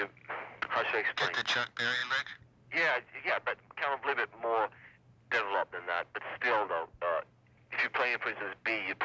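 Speech: one person talking almost without pause over a steady low hum, as on a taped interview.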